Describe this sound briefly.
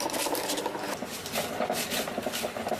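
Cabbage being sliced on a homemade blade-and-rod shredder: quiet, crisp cutting and scraping.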